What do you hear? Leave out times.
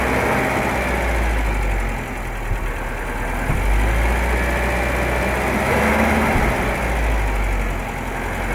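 1971 Citroën DS 21's four-cylinder engine idling steadily, heard close up in the open engine bay.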